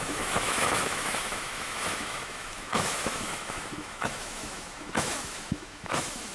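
Small firework battery (a 'fire drum' cake of many little tubes) going off: a hissing rush in the first second, then five sharp cracks, about one a second, as the tubes fire one after another.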